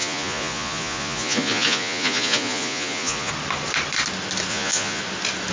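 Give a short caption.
Small plastic Miya Himi gouache jelly cups clicking and tapping as they are handled and set into a plastic palette tray, with rustling as their film lids are peeled back. The sound is a steady run of irregular sharp clicks, with a few louder knocks.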